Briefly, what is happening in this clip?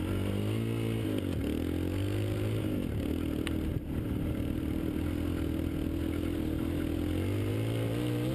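Yamaha Raptor 250 quad's single-cylinder four-stroke engine running under way, its pitch rising and falling in steps and glides as it revs up and eases off.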